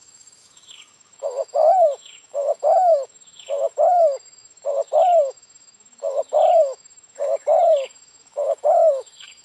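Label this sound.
dove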